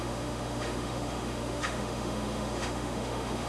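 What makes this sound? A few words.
ticking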